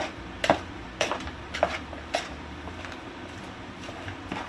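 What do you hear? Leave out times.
A utensil clicking and scraping against a plastic mixing bowl as salad is tossed.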